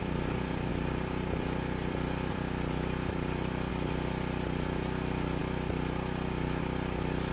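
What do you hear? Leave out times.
Portable generator engine running steadily at a constant speed, an even drone with no change in load.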